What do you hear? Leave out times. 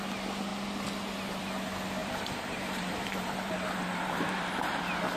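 Road traffic: cars passing along the street.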